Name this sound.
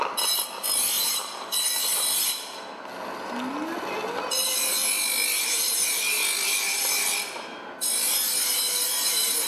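sawing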